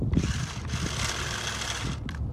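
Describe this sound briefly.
Small electric motor and gearbox of a JJRC Q69 1:18 six-wheel RC crawler truck whining in several on-off bursts as it is throttled over rough mud.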